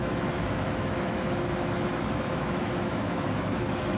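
Hong Kong MTR Tsuen Wan Line M-Train running at an underground station platform: a steady rumble with a faint steady hum.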